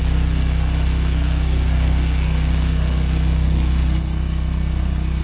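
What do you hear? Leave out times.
Portable diesel generator running steadily at constant speed just after starting, a low, even engine drone that gets slightly louder and softer a few times as the microphone moves around it.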